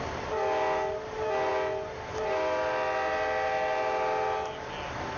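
Semi truck's air horn blowing a chord of several pitches three times: two short blasts, then a long one of about two seconds. Steady crowd noise runs underneath.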